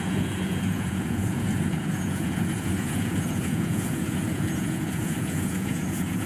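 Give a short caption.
Kubota DC-105X crawler combine harvester running steadily under load as it cuts and threshes flattened rice. Its diesel engine and threshing gear give a constant, even machine sound.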